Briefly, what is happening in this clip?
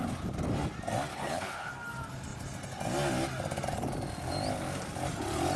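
Off-road dirt bike engine revving, its pitch rising and falling with the throttle as it is worked slowly over logs and rocks, with people talking in the background.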